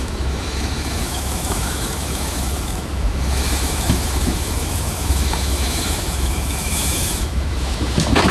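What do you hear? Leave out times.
Silica gel cat-litter crystals poured from a glass jar into a glass measuring cup on a scale. It is faint for most of the time.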